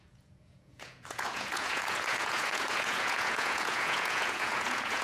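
After about a second of quiet, an audience breaks into applause, many hands clapping steadily and continuing.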